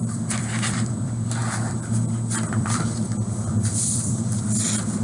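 Pages of a hardcover picture book being handled and turned: scattered soft rustles and light clicks, with two brief swishes about three and a half and four and a half seconds in, over a steady low hum.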